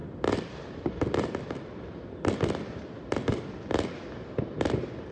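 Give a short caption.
Consumer fireworks going off in quick, irregular succession: a steady run of bangs and crackling bursts, with a few short whistles among them.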